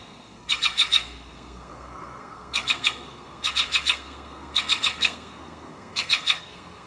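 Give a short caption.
An owl calling at night.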